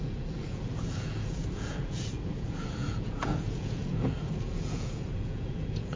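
Steady low hum inside a car's cabin, with the windshield wiper making one sweep across the rain-spotted glass about halfway through, giving a couple of brief knocks.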